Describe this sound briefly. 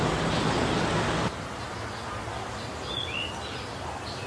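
Outdoor lakeside ambience.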